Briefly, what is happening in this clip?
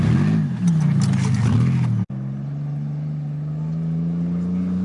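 Pontiac sedan's engine revving hard off-road.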